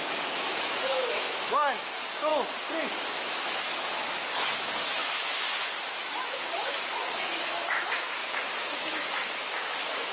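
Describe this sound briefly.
Steady rush of falling water into a rock pool.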